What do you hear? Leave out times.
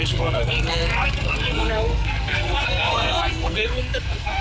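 People talking over a steady low rumble of vehicle engines.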